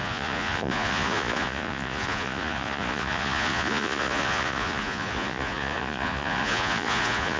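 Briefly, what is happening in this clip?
Wind buffeting the microphone over washing lake waves.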